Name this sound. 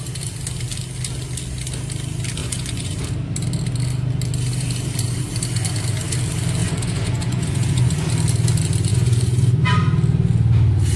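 spray can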